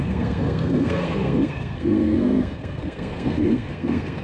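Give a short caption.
KTM 300 XC two-stroke dirt bike engine, heard from the rider's seat, revving hard and backing off over and over as the throttle is opened and closed in short bursts.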